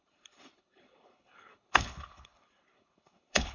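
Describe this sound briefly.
Tuatahi work axe chopping into an old, semi-dry, partly frozen sugar maple log.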